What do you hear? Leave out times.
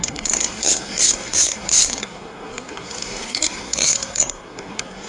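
Fishing reel being cranked in spells.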